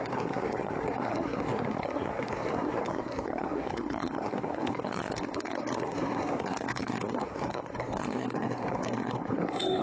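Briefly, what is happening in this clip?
Riding a bicycle in city traffic, heard from a bike-mounted camera: steady road and tyre rumble with wind on the microphone and many sharp clicks and rattles over bumps.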